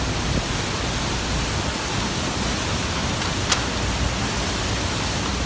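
Typhoon wind and driving rain, a steady, loud rush of noise, with one sharp click about two-thirds of the way through.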